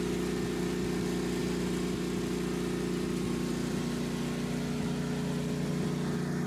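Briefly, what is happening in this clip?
Kohler 20RESA standby generator's air-cooled V-twin engine, running on LP gas, just started from the run button.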